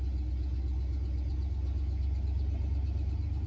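Classic Ford pickup truck's engine running, heard from inside the cab as a steady low rumble.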